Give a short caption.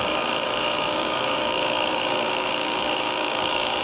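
Appion G5 Twin refrigerant recovery machine running steadily, its compressor pulling R-410A out of a central air conditioner. It makes a constant mechanical hum with a high whine.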